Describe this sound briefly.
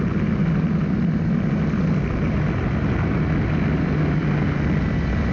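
Onboard sound of a sport motorcycle engine running at steady mid revs, its drone holding near one pitch and easing off and picking up again several times through the bends. Heavy wind rush on the microphone runs under it.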